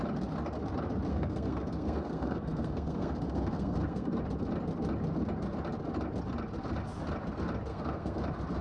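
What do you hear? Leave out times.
Arrow suspended roller coaster train running along its steel track, heard from a camera on the car: a loud, steady rumble with a dense rattle of wheels.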